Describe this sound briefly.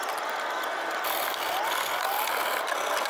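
Hand-held steel wire brush scrubbing the corroded metal tube of an Aries wind-vane steering gear, de-crusting bimetallic corrosion: a continuous rapid scratching dotted with many small clicks.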